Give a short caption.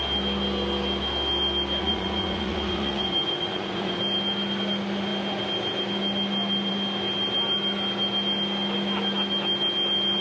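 Ground equipment running beside a parked Avro Vulcan.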